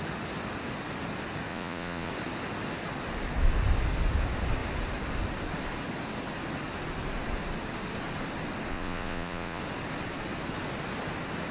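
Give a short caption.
Steady rushing of the Brooks River flowing over its shallows.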